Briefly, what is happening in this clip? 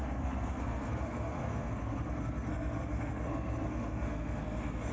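Diesel engine of a Pakistan Railways GEU-40 diesel-electric locomotive idling. It is a loud, steady low drone with a deep rumble.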